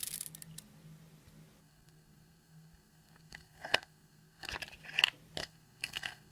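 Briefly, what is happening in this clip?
Makeup being handled and scraped: scratchy, crumbling sounds of powder eyeshadow being dug out of its pot with a brush, a longer stretch of it late on.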